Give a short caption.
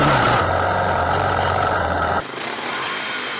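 Yamaha Warrior 350 quad's single-cylinder four-stroke engine revving hard, its pitch climbing and dropping in repeated bursts.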